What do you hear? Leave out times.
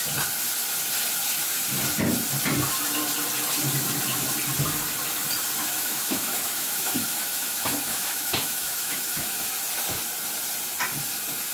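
Steak frying in a pan: a steady sizzling hiss with scattered pops and crackles.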